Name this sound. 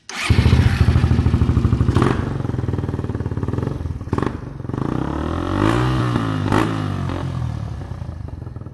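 motorcycle exhaust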